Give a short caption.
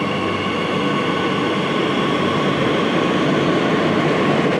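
Madrid Metro Series 8000 electric train pulling in alongside an underground platform.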